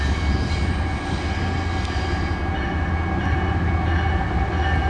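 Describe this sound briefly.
Union Pacific GE ES44AC diesel locomotive with its 12-cylinder GEVO engine approaching and drawing alongside at the head of a freight train.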